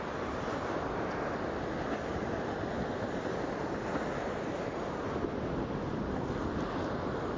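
Ocean surf breaking and washing up the shore: a steady, unbroken rush of noise.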